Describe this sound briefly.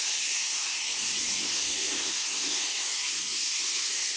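Steady rushing hiss of a waterfall's falling water.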